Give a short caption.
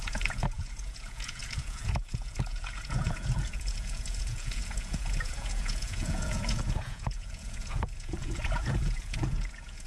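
Underwater sound picked up by a submerged camera: a steady, loud low rumble of moving water with gurgling and bubbling, and scattered knocks.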